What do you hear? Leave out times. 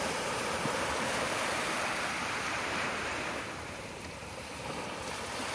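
Sea waves breaking and washing ashore.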